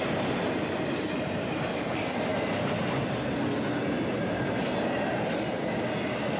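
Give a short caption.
Double-stack intermodal container well cars rolling past on steel wheels and rails: a loud, steady rolling clatter, with brief high-pitched wheel squeals now and then.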